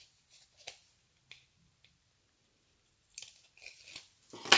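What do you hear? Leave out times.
Glued paper being pried and peeled loose with a pointed tool and handled: faint scattered crackles and scratches.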